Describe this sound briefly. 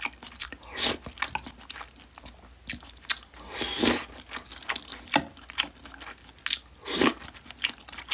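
Close-miked chewing of marinated grilled beef short ribs (LA galbi) and rice.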